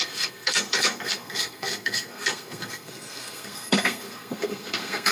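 Small clicks, taps and rattles of a plastic tundish and brass compression fittings being handled and hand-threaded onto copper pipe, with a sharper knock near the end.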